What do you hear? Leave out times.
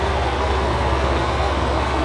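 KiHa 185 diesel railcar idling at the platform, a steady low engine drone with no change in speed.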